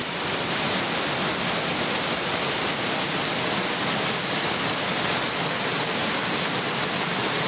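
Floodwater gushing through a breach in an irrigation tank's earthen embankment: a loud, steady rush of turbulent water.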